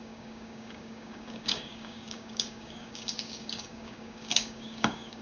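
An iPhone 4S battery being pried and pulled free of its adhesive with fingers and a plastic spudger. From about one and a half seconds in there is a string of sharp clicks and short squeaky crackles, over a faint steady hum.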